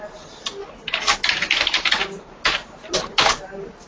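Typing on a computer keyboard: a quick run of keystrokes about a second in, followed by a few separate key presses near the end.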